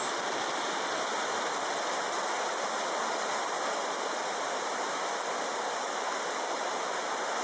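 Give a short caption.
Mountain stream water rushing down a rocky cascade and small waterfall: a steady rush of water.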